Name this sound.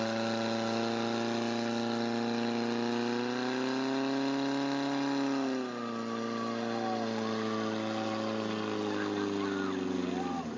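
fire pump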